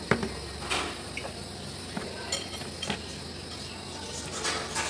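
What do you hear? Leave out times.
Steel spoon clinking and scraping against a plastic bowl of pakora batter as vegetable slices are dipped in: a string of light taps and clinks.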